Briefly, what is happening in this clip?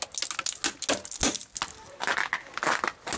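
Ice being chipped and scraped off a motorcycle's painted metal frame and fender with a metal scraper blade: many sharp, irregular cracks with crunching scrapes between them as the ice breaks away.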